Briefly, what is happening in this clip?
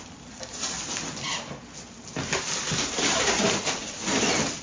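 Plastic stretch wrap being pulled tight off a hand roll and wound around a large cardboard box, with a dense, irregular crackling as the film peels off the roll and clings to the cardboard.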